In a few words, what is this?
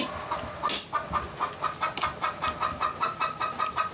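chicken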